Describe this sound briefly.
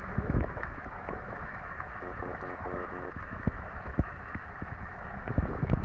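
Muffled underwater noise picked up by a submerged camera: a steady watery rush with frequent low knocks and thuds.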